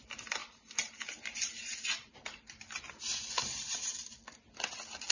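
Paper sachets of vanilla sugar crinkling and tearing as they are handled and opened, in irregular crackly bursts. A denser rustle comes near the end as a sachet is shaken out over the bowl.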